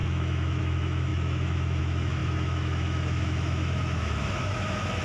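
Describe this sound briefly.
A vehicle engine idling close by, a steady low hum.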